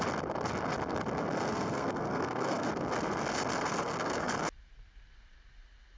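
Strong wind buffeting the microphone over rough, breaking sea, a loud steady rush that cuts off suddenly about four and a half seconds in, leaving a much quieter low rumble.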